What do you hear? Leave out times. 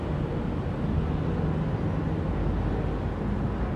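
City traffic ambience.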